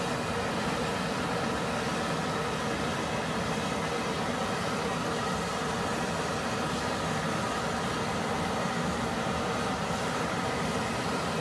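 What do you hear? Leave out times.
Thermal steam vent in the ground hissing steadily as steam jets out, an even rushing noise that never pauses or changes.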